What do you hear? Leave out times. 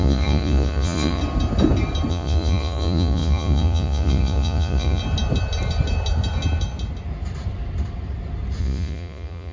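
EMD SD24 locomotive's turbocharged V16 diesel rumbling as it passes close by at low speed, with wheels clicking over rail joints and brief high squeals.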